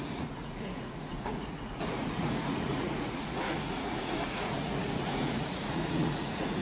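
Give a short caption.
Steady hiss of a self-serve car wash's high-pressure wand spraying soapy water onto a car's hood and front bumper.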